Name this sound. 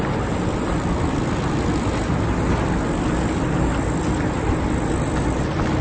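wind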